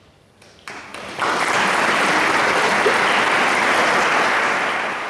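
Audience applauding after the choir's final chord has died away. It starts about a second in, quickly swells to a steady level, and fades out at the end.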